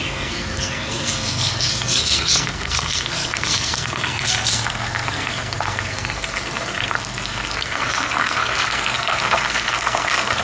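Hot oil sizzling and crackling around breaded pizza rolls deep-frying in a pan, a dense patter of tiny pops. It swells about one and a half seconds in and again over the last few seconds.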